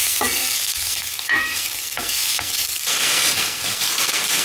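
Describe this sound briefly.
A kitchen knife cutting chestnut mushrooms on a wooden chopping board.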